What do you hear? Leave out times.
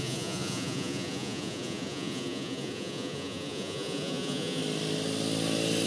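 A small engine running.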